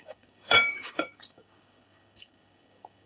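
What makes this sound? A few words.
spoon and bowl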